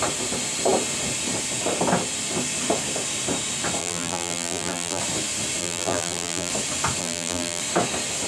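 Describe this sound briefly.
Front-loading washing machine in its heated main wash.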